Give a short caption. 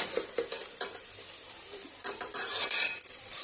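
A perforated steel ladle stirring a thick masala paste in a metal pot: irregular scrapes and knocks of the ladle against the pot.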